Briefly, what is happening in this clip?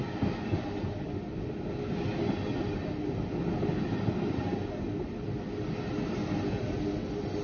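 Freight train of tank cars rolling past: a steady rumble of wheels on rail.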